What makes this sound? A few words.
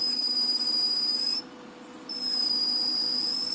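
metal lathe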